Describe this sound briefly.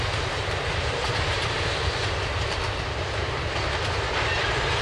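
Freight train cars rolling past at speed: a steady rumble with a rapid clickety-clack of wheels over the rail joints and a couple of brief high wheel squeals.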